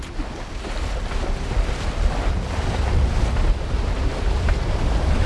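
Wind buffeting the microphone aboard a boat under way, a steady low rumble with rushing sea water beneath.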